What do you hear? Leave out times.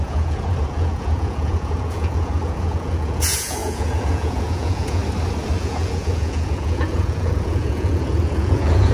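Heavy diesel earthmoving engine running steadily.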